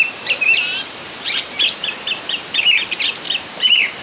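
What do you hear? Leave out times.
Birds chirping and singing.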